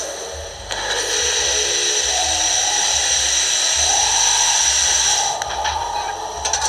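Steam sound from the DCC sound decoder in a model GWR Large Prairie tank locomotive, played through its small speaker while the model runs on a rolling road. A steady hiss carries a tone that rises in pitch, then from about five and a half seconds fast, irregular clicking breaks in. The sound has gone erratic.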